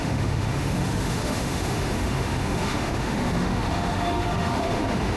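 Rice and bean sprouts sizzling on a hot flat-top griddle: a steady sizzling hiss over a low, even rumble.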